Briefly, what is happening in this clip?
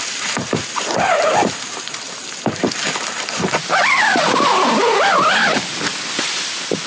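Canvas tent door zipper being pulled open and shut several times, each pull a wavering zip whose pitch follows the pull.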